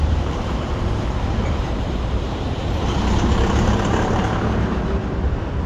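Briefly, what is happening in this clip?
City street traffic: a steady low rumble of vehicle engines.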